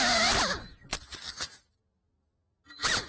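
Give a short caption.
FPV quadcopter's motors and propellers whining loudly, the pitch rising and falling with the throttle.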